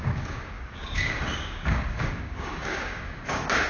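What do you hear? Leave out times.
Squash rally: the ball is struck by racquets and thuds off the court walls again and again, with court shoes squeaking on the wooden floor between shots.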